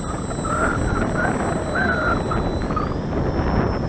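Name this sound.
RC airplane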